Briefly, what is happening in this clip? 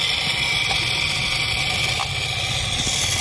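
Steady whir of a solar toy boat's small electric motor spinning its plastic air propeller.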